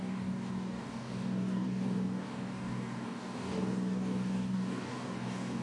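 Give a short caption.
Motoryacht engine running steadily while cruising, a constant low hum.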